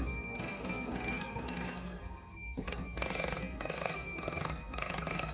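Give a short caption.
Electric bell of an early coherer wireless receiver ringing in short and long bursts as the transmitter's telegraph key is pressed and released, like Morse code.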